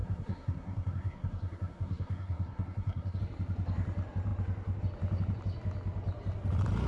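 Small motorcycle engine running with a steady, fast low pulsing. Near the end a louder rush swells for about a second, then the sound cuts off suddenly.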